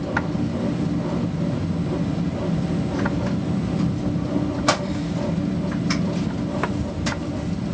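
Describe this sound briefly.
Steady running noise of a ČD class 340 electric locomotive heard inside its cab, with a low hum under the track noise and scattered sharp clicks from the rails.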